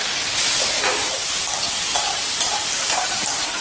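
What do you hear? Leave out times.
Whole raw shrimp sizzling with fried garlic in a hot metal wok, a steady frying hiss, while a metal spatula stirs them with several short scrapes and clicks against the pan.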